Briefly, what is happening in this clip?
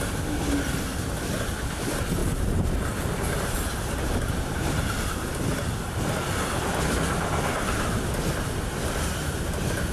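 Intermodal freight train rolling past close by, wagons loaded with lorry trailers: a loud, steady rumble and rattle of wheels on the rails.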